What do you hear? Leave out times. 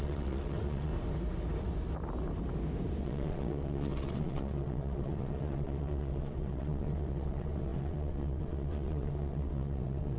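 A 1944 SW6-class Melbourne tram running along its track, heard from inside the cab: a steady low rumble with scattered sharp clicks and knocks.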